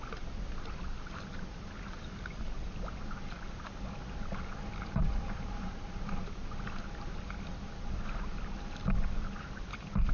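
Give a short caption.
Small waves lapping and splashing against the plastic hull of a Wilderness Systems Pungo 140 kayak under way, with a handful of sharp knocks on the hull.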